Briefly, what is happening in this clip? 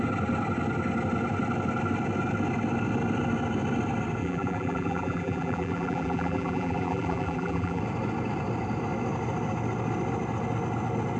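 Recorded Class 47 Sulzer 12LDA28 diesel engine sound played by an O gauge model locomotive's DCC sound decoder through a large passive radiator speaker, running continuously as the model moves.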